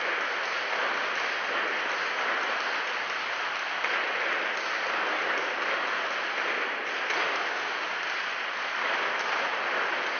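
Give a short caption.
Steady audience applause, a dense even clapping.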